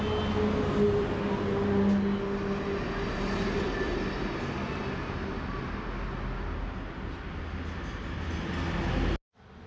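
A motor vehicle's engine hums steadily close by over a low road rumble. The sound cuts off suddenly near the end.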